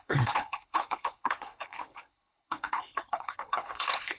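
Irregular run of light clicks and taps from frog fishing lures being handled, in two bursts with a short pause a little after two seconds in.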